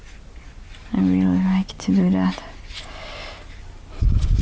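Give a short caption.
A person's voice making a few short murmurs held at a steady pitch.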